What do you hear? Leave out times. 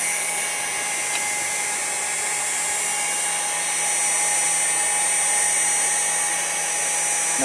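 VFD-driven CNC router spindle spinning up to about 10,000 RPM.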